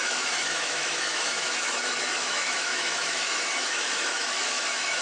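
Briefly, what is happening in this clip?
Freshly rebuilt Hoover Junior 1334-A upright vacuum cleaner running on carpet, a steady rush of air and motor whine, rising and falling slightly as it is pushed back and forth.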